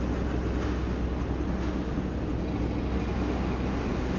Industrial soundscape near the Thy-Marcinelle wire-drawing plant, a worker moving an enormous overhead crane, and charging rolls of steel into an empty boat.